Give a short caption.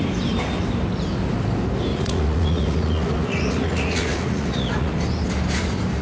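Small birds chirping again and again over a steady low rumble of outdoor background noise.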